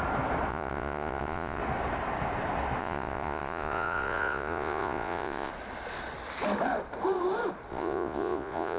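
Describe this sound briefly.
Radio-controlled speed boat running at speed on a lake: a steady rush of motor and spray.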